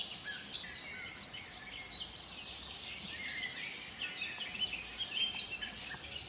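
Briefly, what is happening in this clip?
A dense chorus of many songbirds singing at once, with overlapping chirps and trills throughout.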